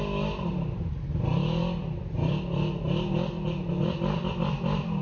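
Side-by-side UTV engine revving up and down repeatedly while crawling over a rough, rutted dirt trail, with some rattle from the machine.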